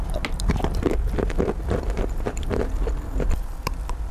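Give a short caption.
Close-miked biting and chewing of a soaked chunk of chalk: a continuous stream of irregular wet crunches and crackles.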